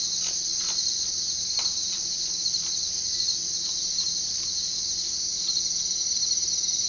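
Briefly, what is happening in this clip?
A steady night chorus of crickets chirping. Scattered small clicks and crunches come from an opossum eating dry food. A faint low hum runs underneath.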